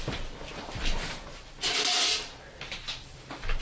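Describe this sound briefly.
Dishes, utensils and a glass blender jar being handled on a kitchen counter.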